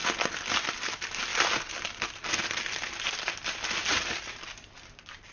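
A clear resealable plastic package holding strips of little bags of diamond painting drills being handled, its plastic crinkling with many small crackles. The crinkling tapers off about four and a half seconds in and goes almost quiet near the end.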